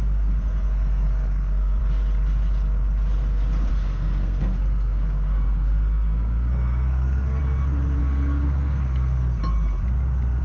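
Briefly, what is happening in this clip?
Diesel engine of a hydraulic excavator running steadily under load, heard from its cab as the boom pushes scrap.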